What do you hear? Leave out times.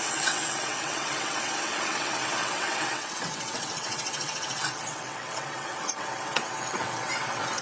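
Lathe running as a boring bar cuts a tractor differential case: a steady machine drone mixed with cutting noise.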